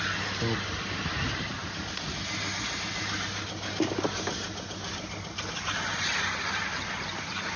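Steady low engine hum under outdoor background hiss, with one sharp knock about four seconds in.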